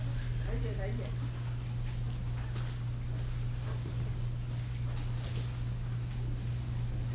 vancouver - east georgia street - chin. market
in a chinese supermarket in china town
soundmap international
social ambiences/ listen to the people - in & outdoor nearfield recordings